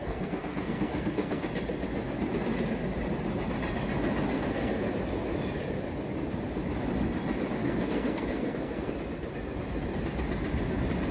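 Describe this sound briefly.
Freight train cars (tank cars and covered hoppers) rolling past close by.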